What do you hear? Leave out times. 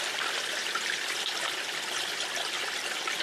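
Small forest creek trickling faintly over rocks, a steady soft wash of running water.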